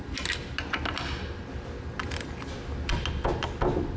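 Light, irregular clicks and taps of hand tools and metal parts being handled on a tractor diesel engine, about fifteen over four seconds, loosely bunched.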